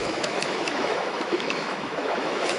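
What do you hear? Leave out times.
Steady outdoor hiss of wind and water by a boat, with a few scattered small clicks and ticks as a spinning reel is handled and cranked.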